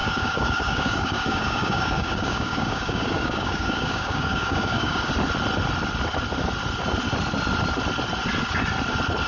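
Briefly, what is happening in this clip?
Electric stand fan running steadily, with a rumble of air from its blades blowing across the microphone and a steady thin whine.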